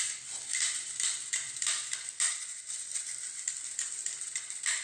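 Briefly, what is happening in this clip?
Small stainless-steel herb mill being worked over a bowl to shred parsley onto minced meat.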